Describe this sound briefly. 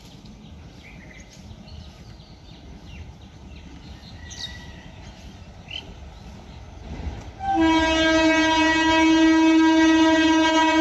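EMU electric local train sounding its horn in two long blasts.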